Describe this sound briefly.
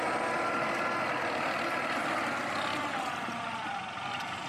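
Turbocharged Kubota L5018VN tractor's diesel engine running steadily under load as it pulls a round baler through straw.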